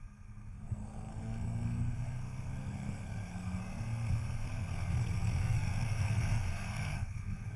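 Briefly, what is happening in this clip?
Audi B7 S4's 4.2-litre V8 through a Stasis aftermarket exhaust, heard at the tailpipes while driving. The revs climb and break at two upshifts, hold steady for a while.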